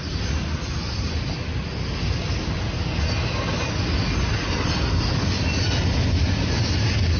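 Intermodal freight cars rolling past close by: a steady rumble of steel wheels on the rails, growing a little louder toward the end. Thin, high wheel squeal comes and goes in the second half.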